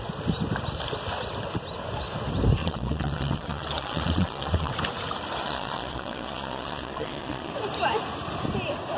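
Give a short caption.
Trout splashing and thrashing at the surface as they go after thrown fish food, over the steady rush of spring water flowing through a concrete hatchery raceway.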